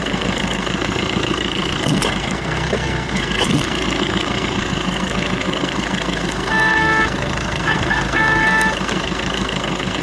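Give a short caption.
Suzuki hatchback's engine idling steadily, with a few short high beeps and a couple of sharp clicks.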